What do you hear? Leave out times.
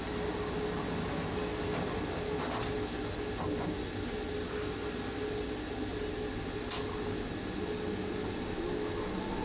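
Interior of a Bombardier Taipei Metro Wenhu Line car standing at a platform: a steady electrical and ventilation hum with a low rumble.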